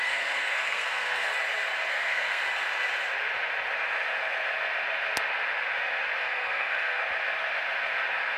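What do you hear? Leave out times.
Steady hiss throughout.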